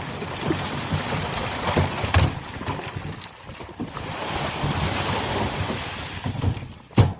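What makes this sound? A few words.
bulldozer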